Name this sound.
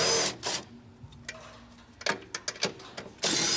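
power driver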